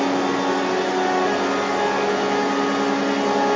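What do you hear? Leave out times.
CNC lathe running a thread-cutting cycle on a buttress thread.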